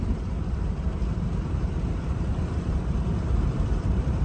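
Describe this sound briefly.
Car driving at road speed, heard inside the cabin: a steady low rumble of engine and tyres on the road that slowly grows louder.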